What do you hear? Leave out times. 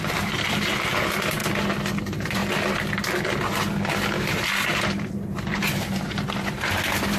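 Crinkling and rustling in bursts with some scraping, as shredded cheese is handled and spread onto a taco on a paper plate, over a steady low hum.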